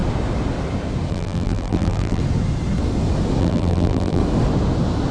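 Steady wind noise on the microphone over sea waves breaking on the beach.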